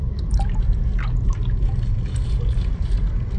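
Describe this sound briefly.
Water trickling and dripping beside a kayak hull.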